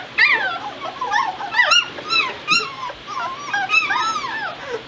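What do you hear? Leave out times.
A litter of two-week-old White Shepherd puppies whimpering and squeaking, many short high calls overlapping almost without pause.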